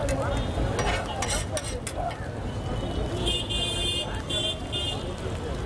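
Metal spatula scraping and knocking on a large iron griddle, with oil and food sizzling, amid street noise and voices. A pulsing high-pitched squeal comes in short broken bursts in the second half.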